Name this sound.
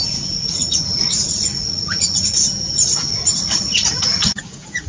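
animal chirps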